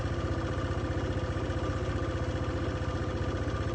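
A vehicle's engine idling steadily with an even, fast low throb.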